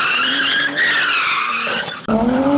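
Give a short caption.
Cars drifting.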